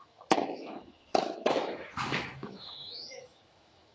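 Padel rackets striking the ball during a rally: four sharp pops in the first two and a half seconds, each with a short ringing tail. A brief high chirp follows a little after three seconds.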